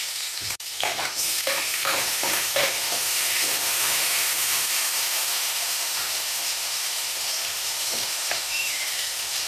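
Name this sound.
frying oil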